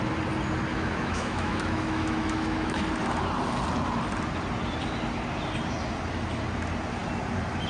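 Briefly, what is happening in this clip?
Steady outdoor background of road traffic hum mixed with the rush of a shallow river, with a few faint bird chirps.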